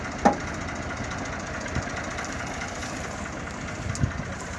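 IMT 540 tractor's diesel engine idling steadily. A sharp knock about half a second in and a few softer thuds come from a hoe digging wet mud away from a trolley's rear tyre.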